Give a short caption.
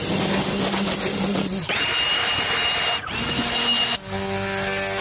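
String trimmer running steadily, its spinning line cutting grass, with the whirring tone shifting a couple of times.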